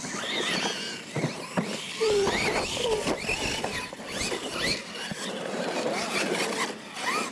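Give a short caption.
Two Losi LMT radio-controlled monster trucks racing on dirt, their brushless electric motors and gear drivetrains whining up and down in pitch with the throttle over and over, with knocks from jumps and tyres churning the dirt.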